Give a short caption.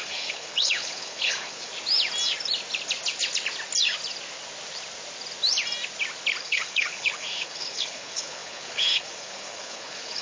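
Banded mongoose troop twittering with high-pitched chirping contact calls, many short chirps in quick runs.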